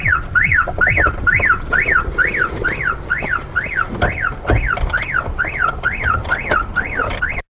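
Car alarm siren sounding in rapid up-and-down sweeps, about two a second, with a single sharp thump about five seconds in; the alarm cuts off suddenly near the end. It is going off during an attempted theft of the car.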